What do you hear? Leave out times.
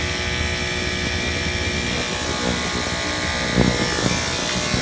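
Corded electric pet-grooming clipper running with a steady buzz as it shaves a toy poodle's coat.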